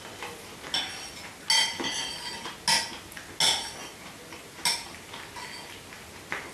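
Metal spoon clinking against a ceramic plate while someone eats: about five sharp, ringing clinks at uneven intervals of roughly a second, the second one the loudest.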